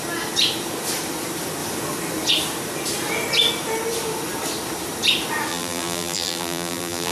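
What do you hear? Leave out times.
A bird chirping outdoors.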